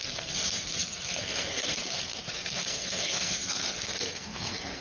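Leaves and plant stems rustling and crackling as they are handled, with sharp little snaps; the rustling grows louder near the end.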